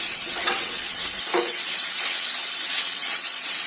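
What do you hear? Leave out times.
Tomato-onion masala sizzling in a metal kadhai as a steel spatula stirs and mashes the softened tomatoes, with a few sharp knocks of the spatula against the pan.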